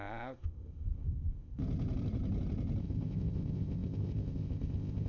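A fishing boat's engine running steadily with a low, even drone. It starts suddenly about one and a half seconds in.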